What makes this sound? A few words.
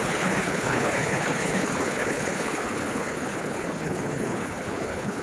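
stream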